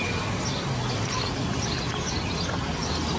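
Steady background noise with a low hum and short, faint high chirps scattered through it.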